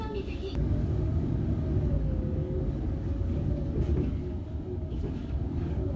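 Inside a moving city bus: a steady low engine and road rumble, with a steady droning whine from the drivetrain.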